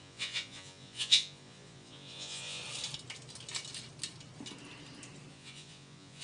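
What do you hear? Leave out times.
Small clicks and rustling from handling the fixture's wires and plastic tube holders.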